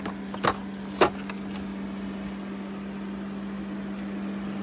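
A motor running with a steady low hum, with a few sharp clicks and rattles of plastic tool packaging being handled in the first second and a half.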